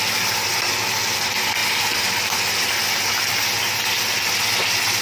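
Tofu pieces sizzling steadily in hot oil in a frying pan, fried briefly so their water cooks off, with three sharp clicks in the first half, the first the loudest.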